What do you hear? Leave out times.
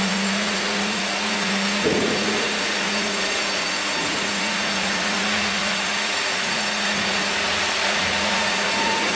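Fimaksan Fi.120 tandem band saw running and sawing a log as the Fi.130 hydraulic carriage carries it through: a steady machine hum under the hiss of the cut. A few brief knocks stand out along the way.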